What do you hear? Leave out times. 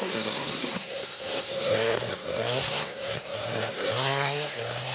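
Freshly serviced backpack brush cutter's small engine running hard, its pitch rising and falling over and over as the throttle is worked while the cutting head goes through tall weeds.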